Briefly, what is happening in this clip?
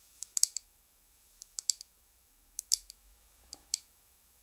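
Close-miked crunchy chewing of crisp sweets.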